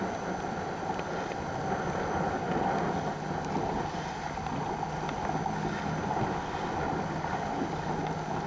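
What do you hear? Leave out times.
Wind buffeting the microphone over choppy water, with the steady low hum of a motorboat's engine underneath.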